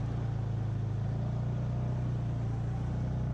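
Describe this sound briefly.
Honda ATV's single-cylinder engine running steadily under load as the quad wades through swamp water, with a strong low hum.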